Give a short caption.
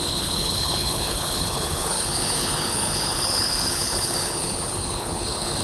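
Esky Honey Bee King 4 electric RC helicopter in flight: a high motor and rotor whine that wavers up and down in pitch over a low steady hum, getting louder as it comes closer.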